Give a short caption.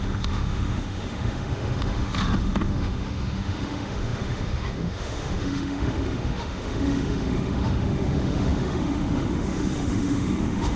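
Twin outboard motors of a ski boat running steadily at trolling speed, with water rushing past the hull and wind on the microphone. A few short knocks sound through it.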